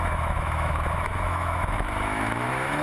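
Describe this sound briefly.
Supermoto motorcycle engine heard from on board at race pace, revving up through the gears on the straights and dropping sharply under braking and downshifts into corners, again and again, over steady wind noise.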